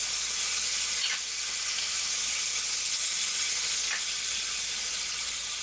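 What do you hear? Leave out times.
Green onions and thin-sliced pork belly frying in oil in a stainless steel wok, stirred with a wooden spatula that scrapes and taps against the pan.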